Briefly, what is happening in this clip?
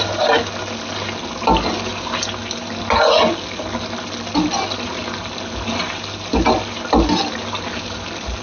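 Metal ladle stirring chicken curry in a metal karahi, with irregular scrapes and knocks against the pan.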